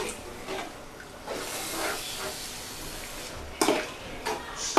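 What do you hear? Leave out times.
Raw prawns being stirred into a hot, wet onion-tomato masala with a slotted metal spoon in a large metal pot.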